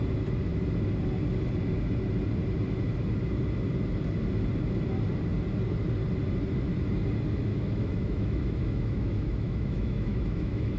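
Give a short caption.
Cabin noise of a Boeing 737-500 heard from a window seat on approach: a steady low rumble of its CFM56-3 turbofan engines and airflow, with a faint steady whine above it.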